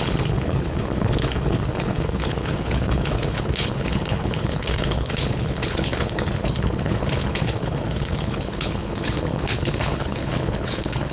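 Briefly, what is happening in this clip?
Fire burning: a steady low rumble of flames with irregular crackles and a few sharper pops.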